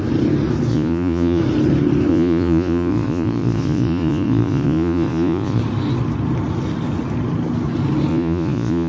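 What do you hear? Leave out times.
Steady low outdoor rumble with a faint hiss above it.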